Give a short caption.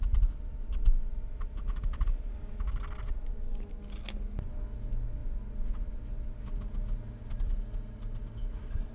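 Graphite pencil and paper blending stump scratching and rubbing on sketch paper in quick, repeated strokes.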